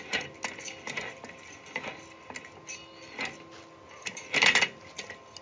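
Irregular light metallic clinks and scrapes of a hand tool working on a welded steel hammer head, with the sharpest strikes about four seconds in and again near the end.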